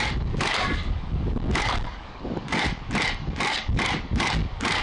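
Western Arms SCAR gas-blowback airsoft rifle firing about a dozen single shots, a few spaced out at first, then an even run of two to three shots a second from about two and a half seconds in.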